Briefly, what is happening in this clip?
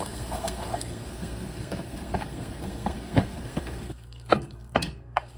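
Wooden spoon stirring and scraping a cabbage, tuna and oatmeal mixture around a nonstick frying pan over a steady hiss.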